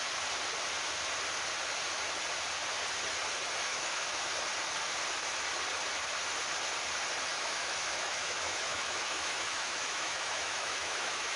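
Steady rushing of a slender waterfall pouring down a steep granite rock face, an even hiss of falling water with little low rumble.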